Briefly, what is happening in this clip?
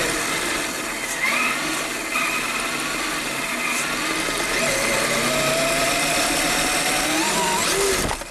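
Traxxas E-Maxx electric RC monster truck's motors and gears whining, the pitch rising and falling with the throttle as it drives, heard from a camera mounted on the truck.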